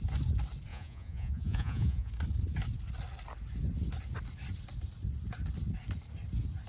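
A dog playing with a hoop on asphalt: irregular clatters and taps of the hoop and the dog's feet on the ground, over a steady low rumble.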